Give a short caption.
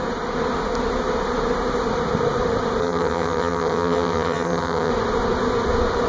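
Honey bee swarm in flight, a colony on the move to a new home: the steady, dense buzz of many bees at once. A few short clicks stand out over the hum.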